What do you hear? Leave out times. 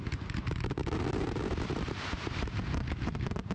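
Aerial firework shells bursting in a dense barrage, dozens of sharp bangs and crackling reports in quick succession under a steady low rumble.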